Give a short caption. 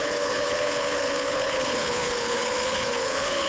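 FPV racing quadcopter's brushless motors and propellers whining, heard from its onboard camera.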